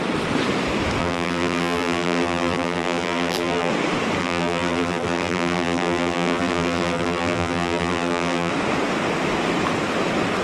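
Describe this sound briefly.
Fast mountain river running over rocks: a steady rush of water.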